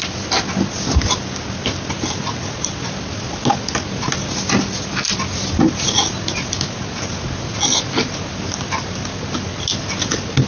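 Plastic LEGO bricks being handled and pressed together: sparse, scattered clicks and taps of small plastic pieces, a few sharper snaps among quieter ones.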